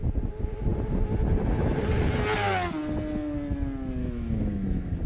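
Honda CBR1000RR sportbike's inline-four engine running at high revs as it rides past close by. Its pitch drops sharply as it passes about two and a half seconds in, then keeps falling as the bike pulls away.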